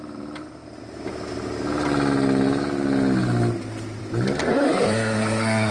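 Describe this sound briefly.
Off-road 4x4 engine running steadily under load.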